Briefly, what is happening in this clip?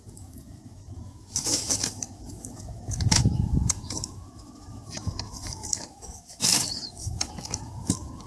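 Small clicks and scrapes of a soldering iron tip working melted plastic on a laptop lid, over a low hum.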